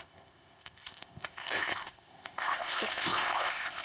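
A hooked mangrove snapper splashing at the water's surface beside the boat, in a broken run of splashes through the second half. A few short, sharp clicks come before it.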